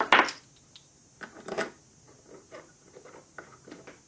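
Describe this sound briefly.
Quarter-inch drill guide bushings being pulled out of and pushed into a metal doweling jig by hand: a run of small metallic clicks and clinks.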